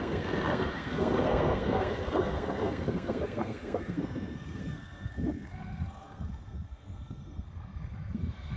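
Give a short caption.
UH-1 Huey-type helicopter in flight.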